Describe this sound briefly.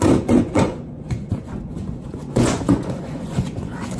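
Package being opened by hand.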